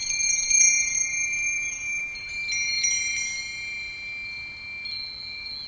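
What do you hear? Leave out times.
A set of Japanese wind chimes (Myochin fire-chopstick chimes, Nambu cast-iron bells, a Nousaku chime and a sanukite stone chime) ringing in the breeze, with clear high tones overlapping and sustaining.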